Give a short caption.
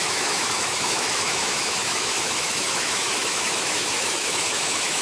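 Artificial waterfall running, thin sheets of water pouring off stone-faced terraces and splashing into a pool below: a steady rushing and splashing of falling water.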